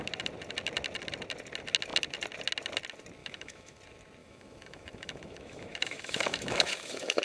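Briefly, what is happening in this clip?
Fuji Thrill LTX mountain bike rolling fast down a dirt singletrack: tyres running over the dirt, with the chain and frame rattling over bumps.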